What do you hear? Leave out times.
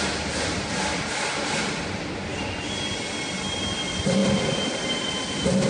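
Commercial washer-extractor running: a steady high motor whine that shifts pitch a few times over a constant mechanical rumble.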